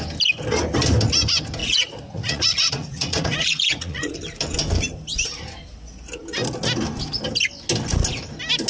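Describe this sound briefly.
Zebra finches calling in a cage: a busy stream of short, high call notes and chattering, interspersed with wing flutters and light clicks and knocks as the birds move about the perches and bars.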